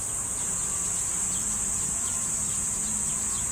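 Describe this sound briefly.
A steady, high-pitched insect drone, unbroken throughout, over a low, even rumble of road traffic.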